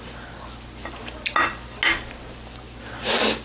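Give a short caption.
Metal chopsticks and a wooden spoon clicking and scraping against ceramic plates, with chewing between them. The clinks are scattered and irregular.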